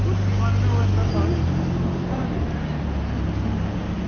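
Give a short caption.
City road traffic with buses and vans driving past close by.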